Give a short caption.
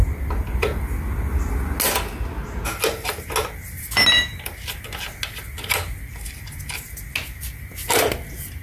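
Wrenches clinking and ticking against metal in scattered small clicks while the rear axle nut and brake rod fittings of a Suzuki DR200 dirt bike are loosened.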